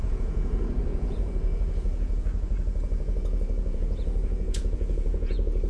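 A motor vehicle's engine running steadily, with one sharp click about four and a half seconds in.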